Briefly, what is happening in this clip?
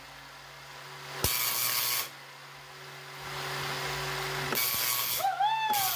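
Large Tesla coil firing sparks into the air.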